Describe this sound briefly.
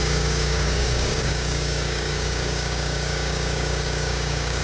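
Honda gasoline pressure washer's small single-cylinder four-stroke engine running steadily, with the hiss of the spray from the wand.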